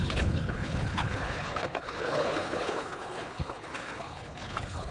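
Small hard wheels of a kick scooter and skateboards rolling over skatepark concrete, a rumble that is loudest in the first couple of seconds and then eases off. Several sharp clacks of wheels or decks striking the concrete break through it.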